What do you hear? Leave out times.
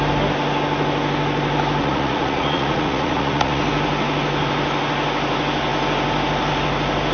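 Tour boat's engine running steadily with a low hum, under a steady rushing noise, with faint voices.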